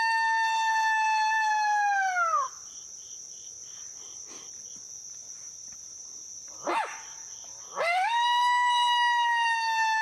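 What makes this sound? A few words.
coyote call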